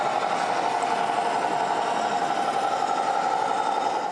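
A radio-controlled scale model truck running, a steady engine-like hum. Just before the end it switches abruptly to a different, higher-pitched steady hum.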